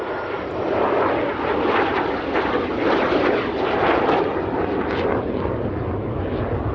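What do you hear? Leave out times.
A Saab SK37 Viggen's Volvo RM8 jet engine passing overhead.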